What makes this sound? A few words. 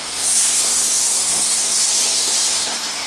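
deep fryer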